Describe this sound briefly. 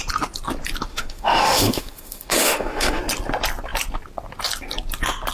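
Close-miked chewing and biting of braised pork skin and meat: rapid, wet, sticky mouth clicks throughout, with a few louder bites.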